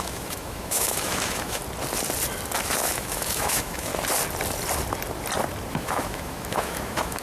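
Footsteps of a person walking on a snow-covered forest path, irregular steps at roughly two a second, starting about half a second in.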